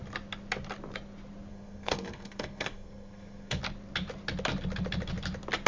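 Computer keyboard keys clicking in irregular runs of keystrokes as code is edited, over a steady low hum.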